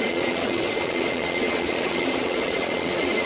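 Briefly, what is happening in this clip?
Walk-behind planetary concrete floor grinder and its dust-extraction vacuum running steadily while grinding a concrete floor to strip old glue. A constant high whine and a low hum sit over a steady rush of noise, with no change in level.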